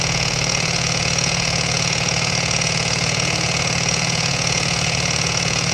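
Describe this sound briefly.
Small model hot-air Stirling engine running with a fast, steady mechanical clatter from its piston and flywheel linkage.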